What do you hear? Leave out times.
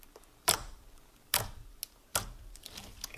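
Thick, creamy slime with foam beads being kneaded, squeezed and stretched by hand, giving irregular sharp clicks and pops.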